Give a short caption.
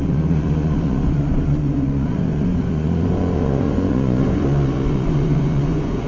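Honda Varadero 125's small V-twin engine running while the motorcycle is ridden.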